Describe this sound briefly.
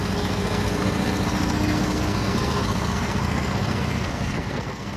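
Bentley engine of a custom Porsche 911 Targa hot rod running steadily as the car cruises along the road, heard from a car driving alongside, with road and wind noise.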